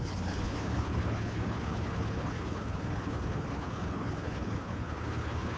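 John Deere D130 lawn tractor engine running steadily at full throttle. It grows louder and noisier about half a second in, then holds steady.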